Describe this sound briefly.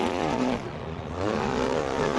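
Monster truck's supercharged V8 revving hard in repeated bursts. Each burst climbs quickly in pitch, holds.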